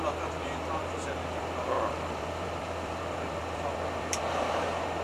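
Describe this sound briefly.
Steady engine and road drone inside the cab of a 1985 Hobby 600 motorhome on a Fiat Ducato chassis, cruising at about 70–80 km/h, with a constant low hum underneath.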